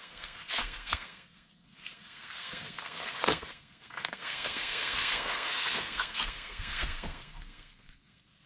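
Air hissing out through the one-way valve of a self-inflating foam sleeping pad as it is pressed and rolled on a cot, with fabric rustling and a couple of knocks from handling it. The steady hiss starts about halfway through and stops shortly before the end.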